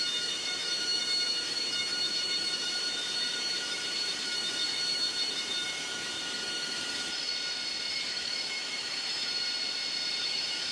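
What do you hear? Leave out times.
AV-8B Harrier II's Pegasus turbofan idling on the ground: a steady high-pitched whine made of several held tones over a constant rushing hiss.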